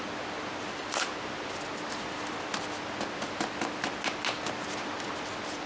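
Filled paper cartridges being tapped and set down on a tabletop to settle the black powder, wad and ball inside: a few light, sharp taps, the loudest about a second in and a pair close together about two-thirds through, over a faint steady hum.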